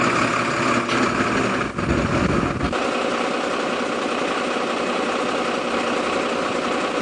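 A lorry's engine idling with a heavy low rumble. About two and a half seconds in it cuts to a different engine running steadily with a mid-pitched hum.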